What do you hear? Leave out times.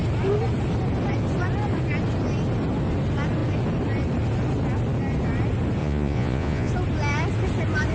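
Steady, loud wind rumble on the microphone at the seashore, with the wash of the sea and faint, scattered far-off voices.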